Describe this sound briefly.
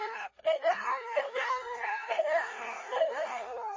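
Two huskies vocalizing back and forth in a near-continuous string of short, wavering howls that slide up and down in pitch, the two dogs at times calling at once.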